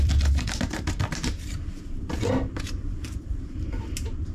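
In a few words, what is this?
seasoning packet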